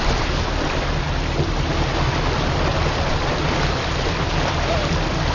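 A sportfishing boat's engines running steadily under way, under the rush of water from its churning wake.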